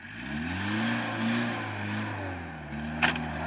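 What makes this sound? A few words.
4x4 engine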